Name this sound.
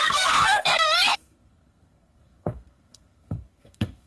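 cry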